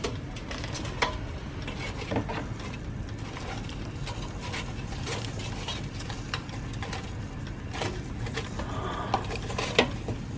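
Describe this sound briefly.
Tongs turning crisp breaded chicken pieces in an air fryer's metal basket: scattered crackles and clicks of the crisp crust and the tongs against the basket, over a steady low hum.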